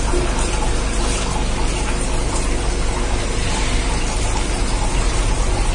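Wet grated cassava squeezed by hand, its starchy liquid squelching and dribbling out into the bowl in a steady watery noise.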